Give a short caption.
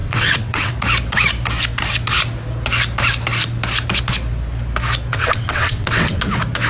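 Flat-edged spreader scraping and dragging Chalk Art paste across a mesh stencil in quick, irregular repeated strokes.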